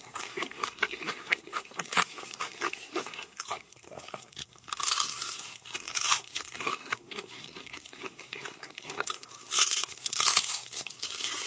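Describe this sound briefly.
Close-up crunching and chewing of crisp glazed fried chicken, Kyochon Honey Combo.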